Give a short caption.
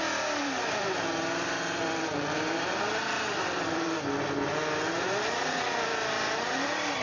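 A Ford Mustang's engine revved up and down again and again during a burnout.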